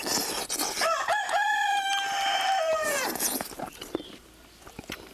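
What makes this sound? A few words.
rooster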